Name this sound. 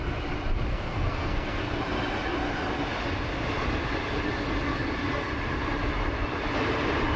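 freight train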